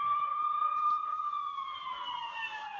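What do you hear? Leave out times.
A siren-like wailing tone.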